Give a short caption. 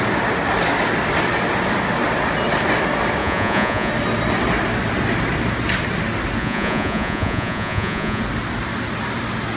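New York City subway E train rumbling into an underground station and braking to a stop.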